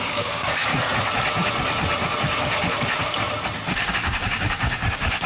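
Small fluffy white dog panting rapidly, a hissing breath that settles into quick, even pants about four seconds in.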